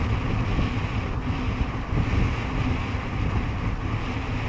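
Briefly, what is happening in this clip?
Wind noise on the microphone of a moving bicycle's camera, over the steady rolling rumble of the bicycle on a paved road, with a few faint clicks.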